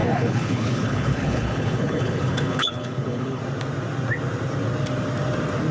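A person laughs, with voices in the background, over a steady low rumble. There is a single sharp click a little under two and a half seconds in.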